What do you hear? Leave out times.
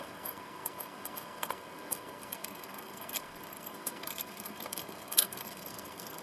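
Scattered light clicks and taps of small hardware being handled by hand: 20 mm screws and printed belt clamps being fitted and screwed in on a 3D-printed CNC frame. A faint steady tone sits underneath.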